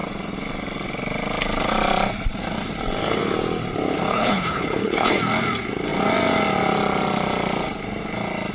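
Enduro motorcycle engine being ridden off-road, its pitch rising and falling repeatedly as the throttle is worked, with a sharp knock about two and a half seconds in.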